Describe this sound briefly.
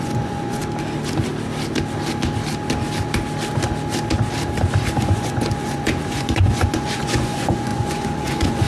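Hands pinching, folding and pressing stuffed bread dough on a wooden board: soft rubbing and patting.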